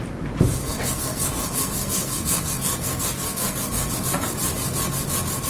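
Rapid back-and-forth scrubbing of a metal vice part with a small hand tool, about four or five strokes a second, faint. It starts just under a second in and stops near the end.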